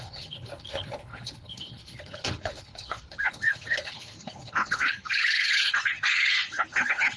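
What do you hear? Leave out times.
Caged poultry calling: many short, high calls.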